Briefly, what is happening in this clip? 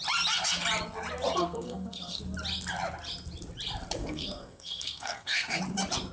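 A flock of plum-headed parakeets feeding, giving a busy, irregular mix of short shrill calls and wing flutters.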